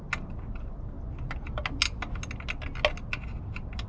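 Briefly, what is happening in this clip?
Hand wrench clicking and tapping against a bolt and the metal inverter cover of a 2005 Toyota Prius as the bolt is loosened a little at a time. The clicks are sharp and irregular.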